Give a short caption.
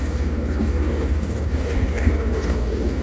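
A 1/24-scale slot car fitted with a new electric motor runs on a plastic slot-car track, giving a steady mechanical buzz with a fast, even rattle.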